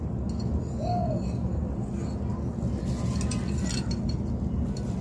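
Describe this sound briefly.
Light clinks and scrapes of a stainless-steel cutter against the glass mouth of a bottle.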